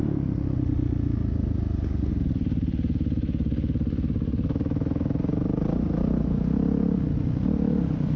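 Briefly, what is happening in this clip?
Dirt bike engine running at a steady, moderate throttle, heard close up from the rider's position.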